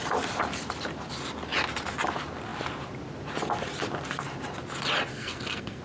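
Paper pages of a large photo book rustling as they are handled and turned by hand: a series of soft, irregular rustles, with a page turned about three and a half seconds in.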